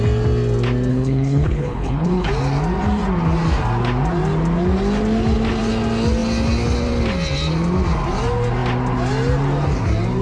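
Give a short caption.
Drift Miata's engine revving hard, held high and steady for long stretches and dropping sharply a few times before climbing again, with the tyres squealing as the car drifts.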